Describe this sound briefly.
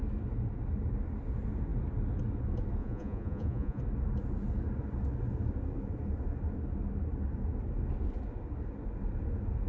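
Car driving along a road: steady low road and engine rumble.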